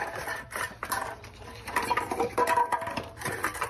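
Dog eating wet food from a metal bowl: a quick, uneven run of chewing and lapping clicks, with the bowl clinking and ringing under its muzzle in the second half.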